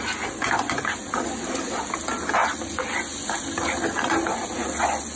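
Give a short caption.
Wooden spoon stirring and scraping an egg-and-pancetta mix around a non-stick frying pan: a run of short, irregular scrapes and knocks.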